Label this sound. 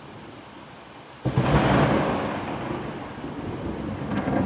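thunder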